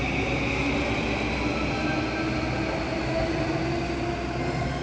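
Train running: a steady rumble with a faint, slowly rising motor whine over it.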